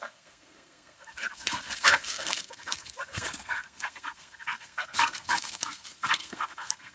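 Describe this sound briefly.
A dog panting close by in irregular runs of quick breaths.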